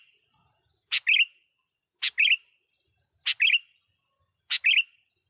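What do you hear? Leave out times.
Sooty-headed bulbul calling.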